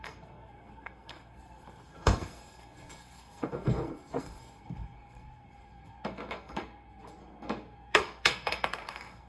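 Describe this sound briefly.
Irregular knocks and short clatters of small plastic toy kitchen pieces (a toy coffee maker and little cups) being handled and set down on a plastic play table.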